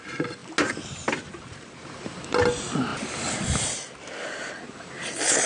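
A few light clicks and knocks of tableware, then near the end a loud, hissy slurp of instant ramen noodles being sucked up from a plate.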